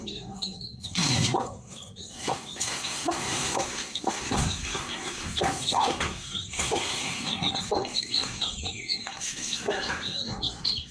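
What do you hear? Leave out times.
Young chicks peeping over and over in short high-pitched calls, with a hen clucking among them.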